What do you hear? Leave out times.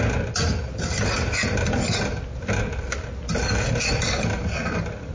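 A metal spoon stirring thick macaroni and cheese in a stainless steel saucepan, scraping and clinking against the pot, with a few sharp knocks of the spoon on the pot.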